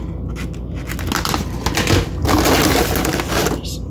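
Snack packaging crinkling and rustling as packaged snacks are handled and lifted out of a box, in a run of short bursts starting about a second in.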